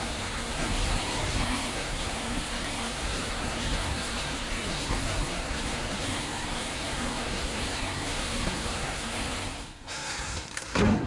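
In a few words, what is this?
rain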